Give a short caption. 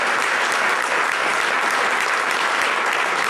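Large indoor audience applauding steadily, a dense continuous clatter of many hands clapping.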